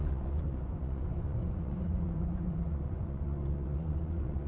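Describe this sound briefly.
Car cabin noise while driving at highway speed: a steady low rumble of tyres and engine, with a faint drone that drifts slowly in pitch.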